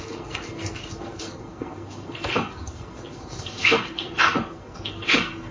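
Kitchen knife cutting pork into cubes on a plastic cutting board: about five short slicing strokes, a second or less apart, starting near two and a half seconds in.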